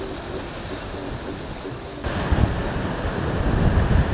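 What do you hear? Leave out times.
Strong gusty wind buffeting the microphone over the wash of a choppy, whitecapped sea.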